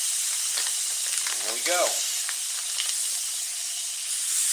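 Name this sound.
frying food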